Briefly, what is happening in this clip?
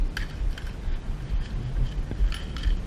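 Small photographic slide mounts clicking and clattering against each other as gloved hands rummage through a box full of them, in many quick, irregular ticks.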